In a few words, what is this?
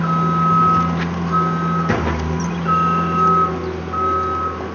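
reversing alarm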